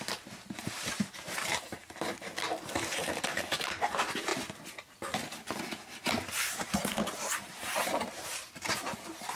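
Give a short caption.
A hooked box cutter scratching and slicing through the packing tape along a cardboard box's seam. Later the cardboard flaps are pulled open and kraft packing paper rustles and crinkles.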